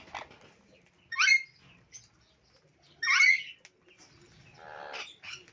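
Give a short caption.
Sun conures calling: about nine short, sharp, high-pitched screeches at uneven intervals, with softer, lower chatter between them.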